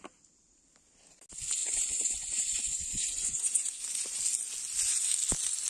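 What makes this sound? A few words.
grilling meat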